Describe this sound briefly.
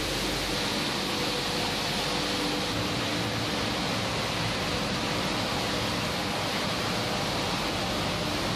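Siapro HSC 500x1600 hanger-type through-feed shot blasting machine running: a loud, steady noise of its blast turbines throwing abrasive at the hung parts, with a steady hum under it.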